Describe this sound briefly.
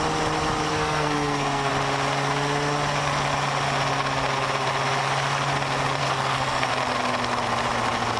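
Bambino go-kart's small two-stroke engine heard from its onboard camera, running at steady revs down the straights.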